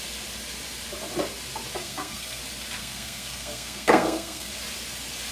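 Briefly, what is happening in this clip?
Sliced mushrooms going into a hot enameled cast-iron skillet of sautéing onions and garlic, sizzling quietly and steadily as they are stirred in, with a few light knocks.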